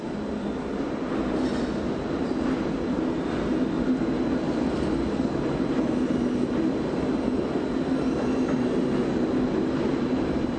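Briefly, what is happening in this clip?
SBB double-deck passenger train hauled by a Re 460 electric locomotive rolling past.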